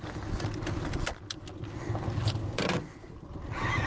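Gear being handled in a fishing boat while a fish is fought on rod and reel: a sharp click about a second in and a louder knock near three seconds, over a low steady rumble.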